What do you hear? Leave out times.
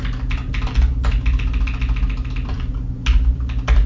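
Typing on a computer keyboard: quick runs of key clicks with short pauses between them, as code is written.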